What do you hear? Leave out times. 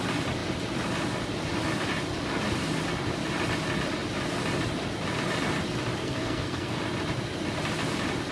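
A steady low mechanical rumble with an even noisy texture, unchanging in level.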